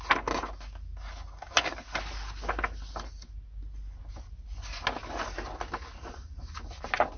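Hardback books being handled and slid against one another: paper dust jackets rubbing and scraping, with small knocks, the sharpest about two seconds in.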